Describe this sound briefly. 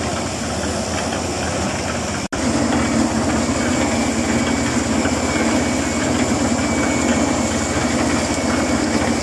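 Portable drum concrete mixer running.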